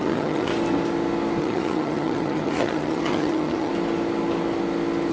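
Steady electrical hum of quiet room tone, with a couple of faint soft knocks about half a second in and again nearly two and a half seconds in.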